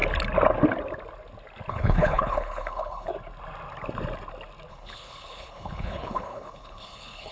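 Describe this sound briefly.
A scuba diver's backward-roll entry off a boat.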